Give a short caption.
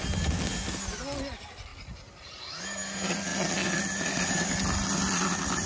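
60-volt cordless string trimmer running as its line cuts through weeds and grass.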